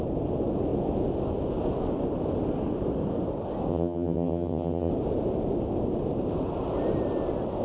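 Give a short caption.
Airflow rushing over the microphone of a camera mounted on a hang glider's wing in flight: steady, loud wind noise.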